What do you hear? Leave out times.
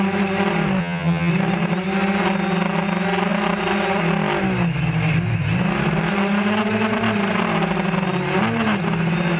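Quadcopter drone's electric motors and propellers whirring, heard from the camera on board, the pitch rising and dipping as the drone holds and shifts position.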